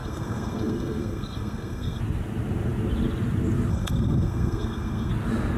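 A golf iron strikes the ball on a short pitch shot: one sharp click about four seconds in, over a steady low outdoor rumble.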